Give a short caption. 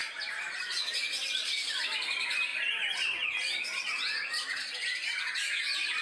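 A dense chorus of caged white-rumped shamas (murai batu) singing against each other in competition, with many quick whistles and trills overlapping without a break.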